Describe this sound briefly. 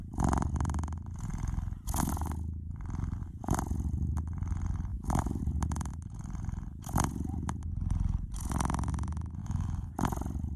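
Domestic cat purring steadily and without a break, the purr swelling and fading in an even rhythm.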